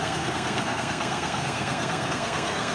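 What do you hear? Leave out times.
Mobile rice milling machine running steadily: its diesel engine and the milling machinery make a loud, continuous, even mechanical noise while grain is being milled.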